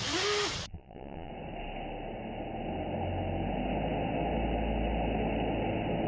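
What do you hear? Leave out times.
Radio-controlled jet boat's electric motor and jet pump run in bursts, the motor whine rising and falling several times as the throttle is worked, with splashing spray.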